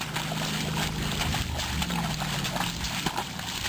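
A horse pawing at a mud puddle with a front hoof, splashing and slopping wet mud in irregular strokes. A low steady hum runs underneath.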